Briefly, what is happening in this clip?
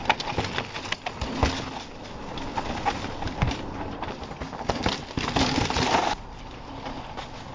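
Giant Glory downhill mountain bike ridden down a rocky dirt trail: tyres crunching over dirt and stones, with frequent sharp clattering knocks as the bike hits rough ground, loudest in a few passing surges.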